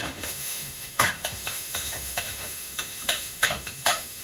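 Food being reheated in a hot pan: a steady sizzle, with a spoon stirring and knocking against the pan in irregular sharp clicks.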